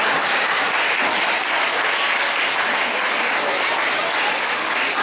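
Audience applauding steadily, with single claps standing out more toward the end.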